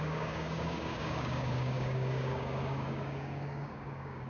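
A motor vehicle driving past, its engine hum growing louder toward the middle and fading near the end, with a drop in pitch about a second in.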